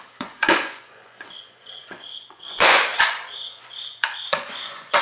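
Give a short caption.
Craftsman manual staple gun firing staples through carpet into a plywood board: a handful of sharp snaps.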